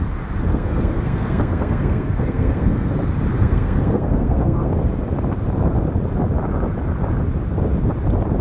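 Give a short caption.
Wind buffeting the microphone over a steady rush of water, from small sailing boats racing in a strong breeze.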